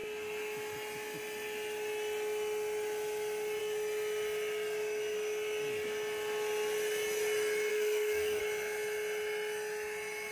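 Milwaukee cordless wet/dry vacuum running steadily, a whine with airflow hiss, as it sucks boxelder beetles off a wall through a long hose. The sound swells about seven and a half seconds in.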